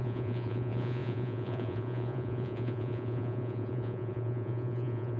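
Steady low electrical hum of a running appliance or motor, holding one pitch without change.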